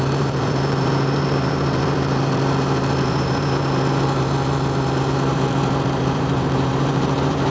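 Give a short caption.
Helicopter in flight, heard from inside the cabin: a steady engine and rotor drone with a slow, even throb underneath.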